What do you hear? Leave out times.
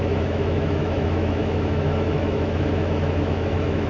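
Steady machine hum and hiss, unchanging.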